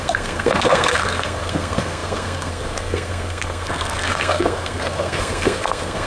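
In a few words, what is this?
trolling motor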